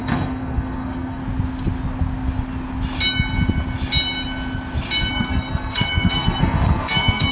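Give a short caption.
South Shore interurban electric car No. 30 rolling on the rails with a steady hum, wheel rumble and knocks.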